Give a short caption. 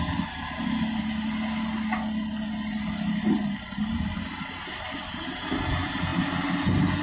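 A vehicle's engine running, a low steady hum that shifts in pitch and loudness now and then.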